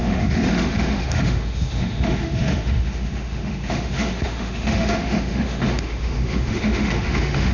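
Mahindra Bolero driving over a loose-rock track, heard from inside the cabin: the body and suspension rattle and knock over the stones under a low engine rumble, with one sharper knock about four and a half seconds in.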